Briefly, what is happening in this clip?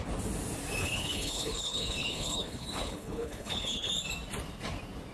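Indian Railways passenger coaches rolling past on a departing train: a steady rumble with a few sharp clacks of wheels over rail joints.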